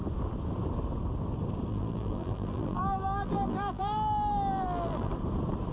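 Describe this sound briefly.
Steady wind rushing over the helmet camera's microphone during a parachute canopy flight, with a man's high, sliding vocal whoops.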